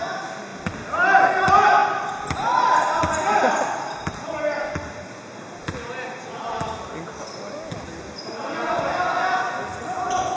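A basketball being dribbled on a wooden gym floor: a string of short bounces, with players' voices calling out, loudest about one to three seconds in and again near the end.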